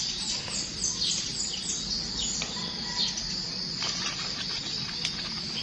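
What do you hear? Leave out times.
Outdoor ambience of a steady, high insect drone.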